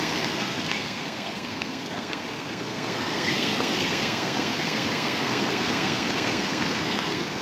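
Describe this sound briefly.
Muddy floodwater of a swollen river rushing and churning, with rain falling.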